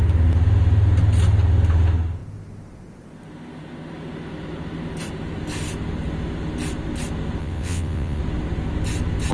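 A steady low machine hum stops about two seconds in. Then a powder coating gun sprays chrome powder onto a small masked part: a hiss of air that builds slowly, with short sharp puffs now and then, cutting off suddenly shortly before the end.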